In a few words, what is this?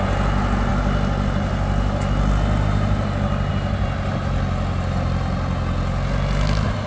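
tractor engine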